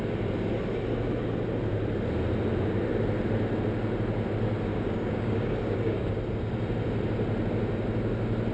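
Engine idling nearby: a steady low drone with a constant hum.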